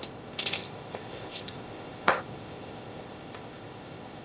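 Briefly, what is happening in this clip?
Light metallic clicks and ticks of a steel pick working in a Sargent lock cylinder's housing as it is taken apart.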